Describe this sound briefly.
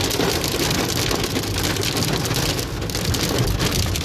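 Torrential rain mixed with hail pelting a car's roof and windshield, heard from inside the car: a steady, loud, dense patter of countless small impacts.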